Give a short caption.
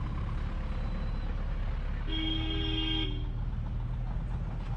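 Road traffic at a level crossing: motorcycles and small vehicles running past with a steady engine rumble.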